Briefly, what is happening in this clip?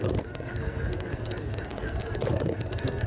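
Golf cart driving along a path: a steady running rumble with a thin whine that drifts slightly in pitch.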